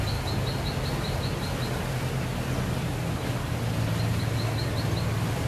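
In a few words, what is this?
car horn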